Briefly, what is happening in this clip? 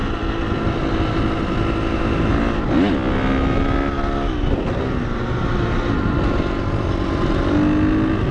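Dirt bike engine running under way, its pitch climbing and dropping as the rider works the throttle and shifts, over a heavy low rush of wind on the microphone.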